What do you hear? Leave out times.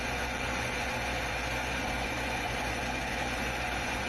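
Steady background hum and hiss with a faint held tone, with no distinct events.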